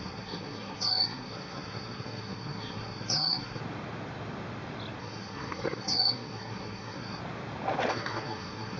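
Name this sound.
bird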